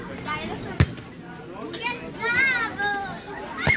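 A volleyball struck by hand during a beach rally: one sharp smack about half a second in and another at the very end as a player spikes it. Players shout calls in between.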